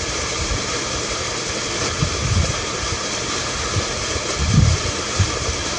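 Steady background hiss with a few brief low thumps, the loudest about four and a half seconds in.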